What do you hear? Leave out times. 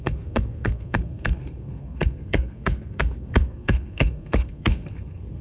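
A hatchet's poll driving a wooden tent stake into the ground.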